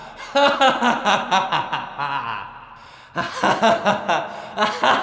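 A mock villain's laugh: a voice chanting quick, even 'ha ha ha' syllables in two runs, with a short break a little before halfway.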